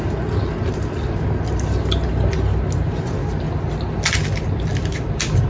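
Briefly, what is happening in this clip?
Crisp gol gappa (pani puri) shells being cracked open with fingers and bitten and chewed.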